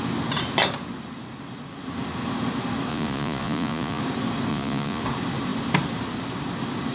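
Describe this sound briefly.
Steady mechanical hum of a commercial kitchen.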